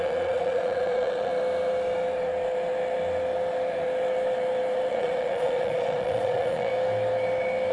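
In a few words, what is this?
heat dryer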